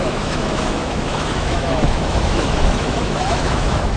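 Sea surf washing against the granite jetty rocks, with wind buffeting the microphone and a steady low hum underneath. A single knock sounds about two and a half seconds in.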